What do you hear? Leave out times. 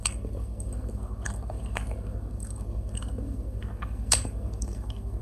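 Close-miked eating sounds: wet chewing and small clicks and smacks as rice and curry are mixed by hand on a steel plate and eaten, over a steady low hum.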